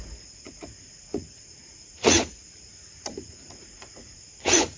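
Cordless drill driving a small-headed screw into a wooden trim board in short bursts: one brief whir about two seconds in and another near the end, with light clicks of handling between.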